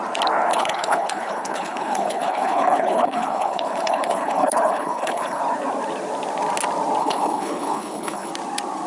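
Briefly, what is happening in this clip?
Cast-iron bench vise parts clinking and clicking as they are handled and fitted together during reassembly.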